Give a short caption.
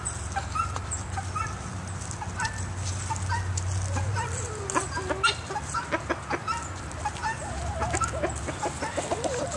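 A flock of chickens and guinea fowl clucking and calling.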